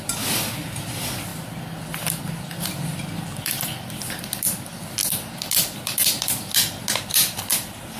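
Thin clear plastic cake tray crackling and clicking as fingers grip and lift it, a quick run of sharp clicks through the second half.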